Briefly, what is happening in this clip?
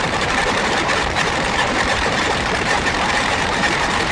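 Steady rushing road and wind noise picked up by a camera riding on an RC buggy as it drives over a paved road.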